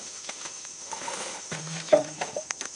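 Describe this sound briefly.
Seaweed being stripped off a cultivation rope pulled through a small hole in a wooden post: irregular rustling and tearing strokes as clumps rip off and fall, some much louder than the rest. A steady high hiss runs underneath throughout.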